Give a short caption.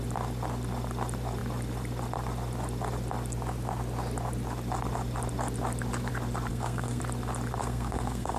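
Two rabbits chewing celery: a fast, irregular run of small crisp crunches and clicks from their teeth biting and grinding the fibrous stalks and leaves.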